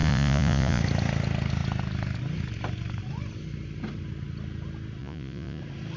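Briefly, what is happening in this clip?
Yamaha DT 125 single-cylinder two-stroke motorcycle engine revving up and falling off as the bike rides past, in several swells.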